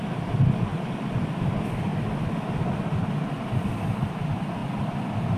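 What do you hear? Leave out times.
Steady low background hum under faint stirring: a steel ladle working through thick yogurt raita in a clay pot.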